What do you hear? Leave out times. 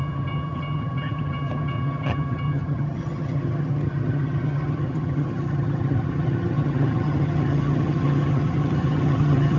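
Freight train led by a GE Evolution-series (GEVO) diesel locomotive approaching and passing.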